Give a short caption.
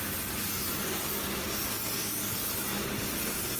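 Steady, loud shop machinery noise with a low hum running underneath.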